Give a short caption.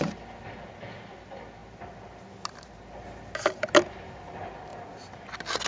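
Metal spoon-spatula clinking and scraping inside a paper cup while stirring primer surfacer with thinner. A few sharp taps come first.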